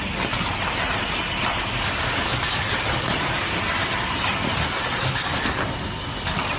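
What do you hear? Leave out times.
Kitchen-towel film-packaging machine running: a steady mechanical clatter with frequent sharp clicks and knocks from its moving parts.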